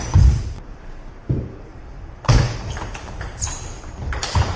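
Table tennis rally: the ball clicking off the rackets and the table, with the players' feet thudding on a wooden gym floor, echoing in a large hall.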